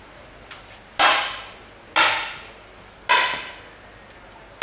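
Four 10 m air rifle shots fired on the range at uneven gaps of about a second. Each is a sharp crack with a short ringing tail.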